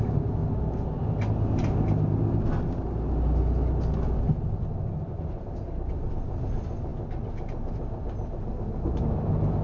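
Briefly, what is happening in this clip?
Interior sound of a city bus under way: the diesel engine and road noise running steadily.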